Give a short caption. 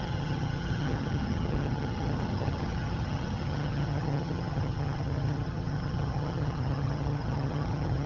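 Zenair 701 STOL ultralight's Rotax engine and propeller running steadily in flight, with air rushing past the wing-mounted microphone.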